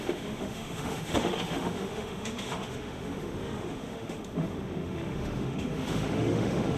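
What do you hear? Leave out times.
EKG-12 electric rope shovel heard from its cab, its drive motors and gearing whining and humming with a pitch that rises and falls as the bucket swings, dumps coal into a railway dump car and digs. There are a few sharp metallic knocks from the bucket and rigging.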